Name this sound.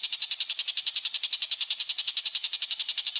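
masteran recording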